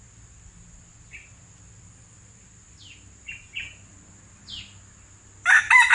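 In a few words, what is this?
rooster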